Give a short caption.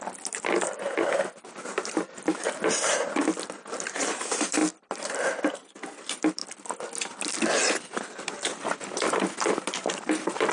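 Close-miked eating of rice and chicken curry by hand: wet chewing and lip-smacking with many short sticky clicks, and fingers squishing rice on the plates.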